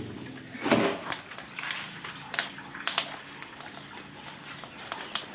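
Footsteps in flip-flops and a few short knocks and clicks as a plucked chicken is carried to a small clay charcoal stove and set over the coals, with one louder short sound about a second in.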